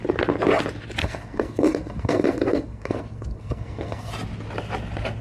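Adhesive tape and a cardboard sheet being handled: a quick series of crinkles and taps for about three seconds, then quieter, sparser rustling.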